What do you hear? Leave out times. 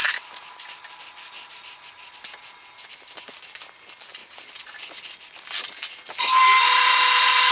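Angle grinder whining steadily.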